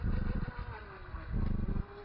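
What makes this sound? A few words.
model boat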